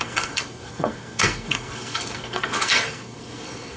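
PC fan cables and connector being handled and pushed into place by hand: a series of small plastic clicks and knocks, the sharpest about one and a half seconds in, with a soft rustle of wire.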